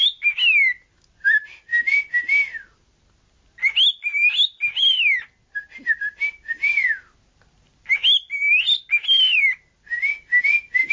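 Pet cockatiel whistling a tune it was taught. A rising-and-falling whistled phrase is followed by a lower, choppier one, and the pair repeats three times with short pauses between.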